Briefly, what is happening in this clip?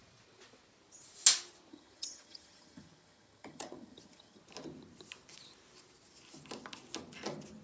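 A hand screwdriver undoing screws from the back of a Fisher & Paykel washing machine's plastic control panel: a run of small irregular clicks and scrapes.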